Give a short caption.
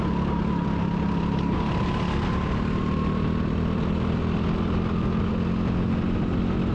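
Go-kart engine running hard and steady, its pitch rising and falling a little, with a thin whine above it.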